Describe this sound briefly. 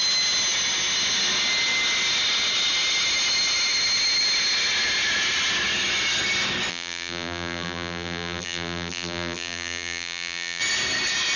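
Vertical bandsaw cutting a white plastic panel along a traced line: a loud, steady cutting noise over the running saw.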